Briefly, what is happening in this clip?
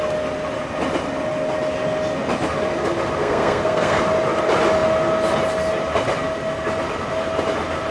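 Old Moscow Metro Ezh-series train running, heard from inside the car: a steady rumble with a held whine from the drive and irregular clicks of the wheels over rail joints.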